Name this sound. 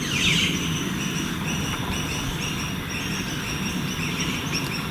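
rifle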